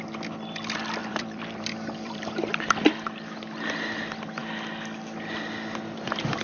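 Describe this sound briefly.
Steady low hum of a boat engine, with small knocks, clicks and rustles of fly line and rod being handled in an inflatable boat while a fish is brought in by hand.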